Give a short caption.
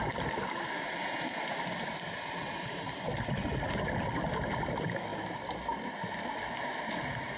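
Scuba diver breathing underwater through a regulator.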